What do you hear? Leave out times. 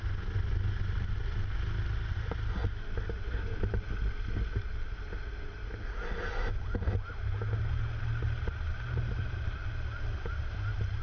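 Longboard wheels rolling over rough asphalt.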